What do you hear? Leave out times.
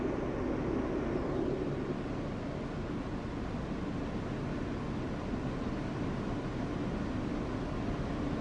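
Interior noise of an R160 subway car running in a tunnel: a steady rumble and hiss.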